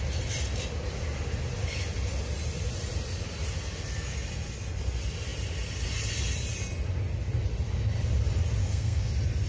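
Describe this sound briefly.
Union Pacific double-stack intermodal train's container-laden well cars rolling past on the rails: a steady, loud low rumble of steel wheels on track with a hissing wash of noise over it.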